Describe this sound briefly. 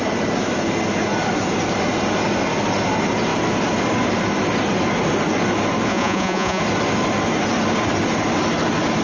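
Steady din of a big railway station's train shed, with trains standing at the platforms running.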